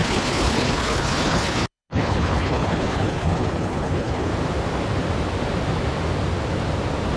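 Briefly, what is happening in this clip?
Mountain river and waterfall in heavy flow: a loud, steady, even rush of water.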